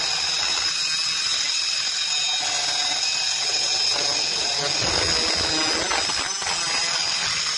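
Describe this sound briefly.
Homemade mini grinder, driven by a 12 V car power-window motor, grinding a steel rod with an abrasive disc.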